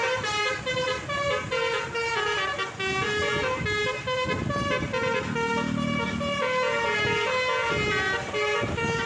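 Bus Basuri telolet horn playing a tune, a quick run of steady, stepped horn notes one after another.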